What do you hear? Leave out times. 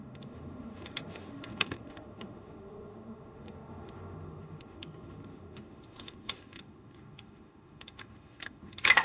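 Hand ratchet and socket working a bolt, scattered metallic clicks and clinks.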